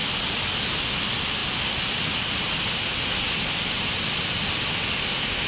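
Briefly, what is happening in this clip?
Waterfall pouring down a rock face into a pool: a steady, unbroken rush of falling water.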